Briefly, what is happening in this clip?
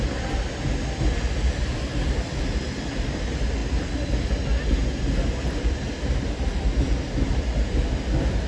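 Tangara double-deck electric multiple unit rolling past on the rails, its wheel and running rumble growing louder as it comes closer.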